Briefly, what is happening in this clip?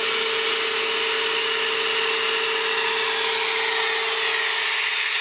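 Flow bench motors running steadily, pulling air through a Studebaker cylinder head's port with the valve held open 0.400 inch. A constant rush of air.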